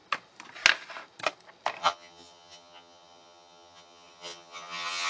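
Sharp taps and clicks of cardstock and craft supplies being handled and set down on a craft mat, two louder ones about a second and two seconds in. A short papery rustle comes near the end.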